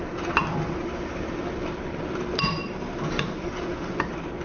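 Metal spoon clinking against a ceramic bowl while turning a boiled egg white in beaten egg: a few light clinks, the one about two and a half seconds in ringing briefly.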